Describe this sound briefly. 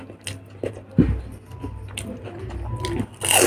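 Close-up eating sounds: crunching and chewing.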